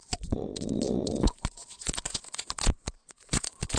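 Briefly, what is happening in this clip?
Teeth nibbling and biting on a small microphone held at the lips, heard right on the mic: a dense, irregular run of crunching clicks and scrapes.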